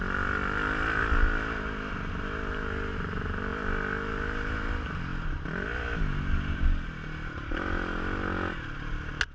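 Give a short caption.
KTM 250 SX-F's single-cylinder four-stroke engine revving up and down as the dirt bike is ridden along a trail.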